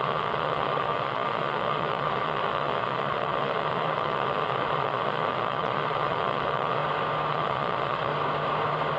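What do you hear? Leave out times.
Steady mechanical hum and hiss with a faint constant high tone.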